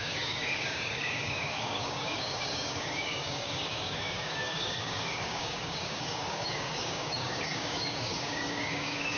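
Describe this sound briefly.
Nature ambience: several birds chirping and whistling, short calls scattered throughout, over a steady background hiss.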